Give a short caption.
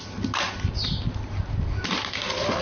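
Black plastic bag wrapping on a cardboard parcel crinkling and tearing as it is cut with a box cutter and pulled off the box, with a few sharp clicks along the way.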